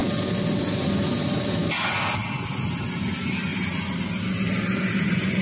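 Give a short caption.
CNC metal spinning machine forming a sheet-metal fan impeller shroud: a steady low hum from the running spindle.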